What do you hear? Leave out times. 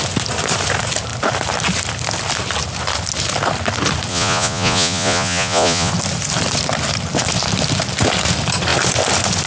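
Footsteps crunching and rustling through dry leaf litter and twigs on a forest floor, a dense run of crackles and snaps.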